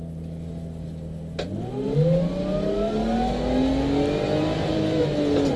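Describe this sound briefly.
Supercharged Lexus IS200's straight-six engine, heard from inside the cabin: it holds steady revs.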